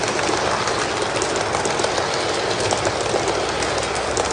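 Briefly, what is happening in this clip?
HO scale model train running along its track: a steady whirring rolling noise with many light, irregular clicks.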